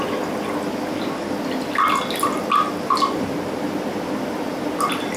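Water dripping slowly from a plastic bottle into a glass mug. A quick run of four drops plinks into the water about one and a half seconds in, and one more comes near the end.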